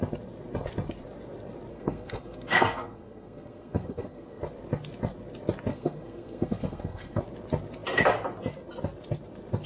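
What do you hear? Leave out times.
Strawberry jam at a rolling boil in a stainless steel pot, bubbling and popping steadily, with the sugar already in, while a wooden spoon stirs it without pause. The spoon knocks sharply against the pot a few times.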